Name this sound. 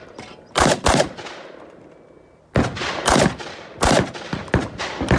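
shotgun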